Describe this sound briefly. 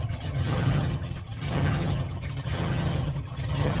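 Supercharged V8 of a red late-1960s Dodge Coronet idling with a heavy, rhythmic lope.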